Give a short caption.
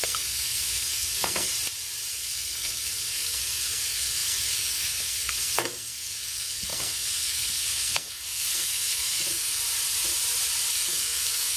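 Chopped onion and bell peppers sizzling steadily in hot oil in a metal pan, with a few short sharp clicks.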